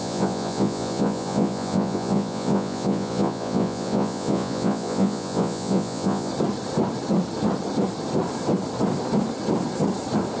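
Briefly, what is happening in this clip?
BR Standard 4MT 2-6-4T steam tank engine working steam on the climb, seen from its footplate.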